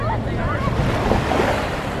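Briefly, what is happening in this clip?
Wind buffeting the microphone over small waves washing on a beach shore.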